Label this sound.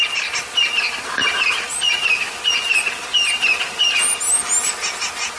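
bird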